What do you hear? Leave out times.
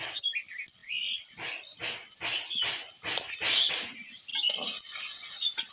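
A run of short, repeated animal calls in quick succession, with birds chirping.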